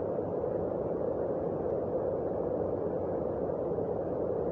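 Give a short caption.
Heavy rain, heard as a steady, dull rushing noise that does not let up.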